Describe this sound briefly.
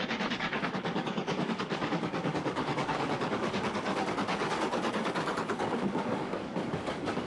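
Steam locomotive working a train with a rapid, dense run of exhaust beats that grows louder as it approaches.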